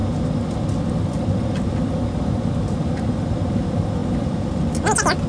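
Steady low machine hum, with faint small clicks of metal bolt and nut hardware handled by hand. About four and a half seconds in there is a brief wavering higher sound.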